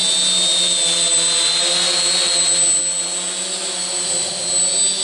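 Quadcopter's four electric motors and 8-inch propellers running steadily in a hover, a high whine over the buzz of the props, easing a little about three seconds in.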